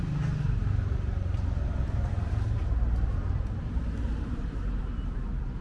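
Street traffic: the low, steady rumble of motor vehicles moving along the road, with a brief steady engine tone rising out of it near the end.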